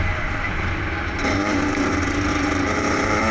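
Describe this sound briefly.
A two-stroke dirt bike engine revving hard while being ridden, its pitch climbing through the revs and dropping away again several times.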